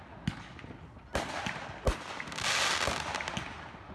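Aerial fireworks going off: a string of sharp bangs from bursting shells, the loudest about two seconds in. Just after it comes about half a second of hissing, and then another bang.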